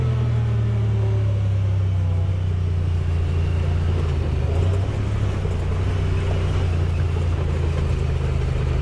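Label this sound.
UTV engine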